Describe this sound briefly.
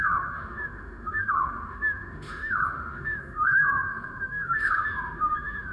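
A person whistling through cupped hands: a run of short notes that each drop in pitch.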